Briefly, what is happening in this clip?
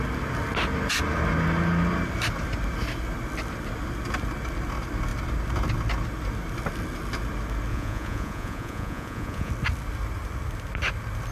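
Car engine and road noise heard from inside the cabin.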